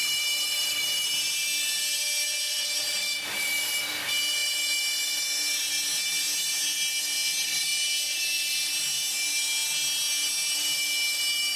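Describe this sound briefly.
Laguna Swift CNC router's spindle running with a steady high whine as its bit routes lettering into half-inch plywood, with the dust extraction running alongside.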